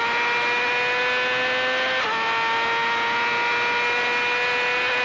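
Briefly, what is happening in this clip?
2018 Yamaha R6 inline-four with an Akrapovic full-system exhaust running at very high revs under hard acceleration.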